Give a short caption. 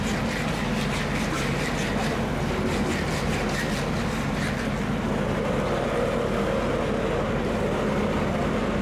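Steady background din of a busy street market.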